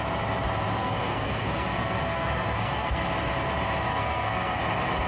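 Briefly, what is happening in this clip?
A radio-controlled scale model of a Fendt tractor running: a steady mechanical hum with several held tones.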